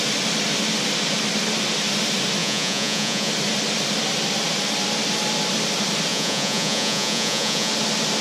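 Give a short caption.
A pot of water at a hard boil on an electric hob: a steady rushing hiss of bubbling and steam.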